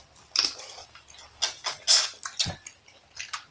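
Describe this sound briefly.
Close-up eating sounds of someone chewing boiled seafood: irregular wet chewing and lip smacks.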